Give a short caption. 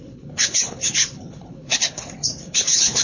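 Long-tailed shrike pecking dry feed pellets out of a plastic feed cup: a long run of sharp beak clicks and taps, coming in quick clusters.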